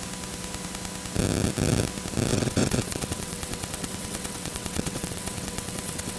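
Steady hiss and faint hum of analogue VHS tape playback with no programme sound, broken by three short, loud bursts of noise about a second and a half to two and a half seconds in.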